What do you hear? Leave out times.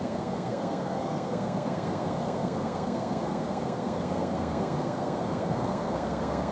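Steady rush of white water over the slalom course's rapids.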